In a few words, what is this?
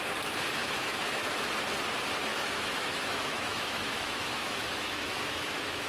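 rain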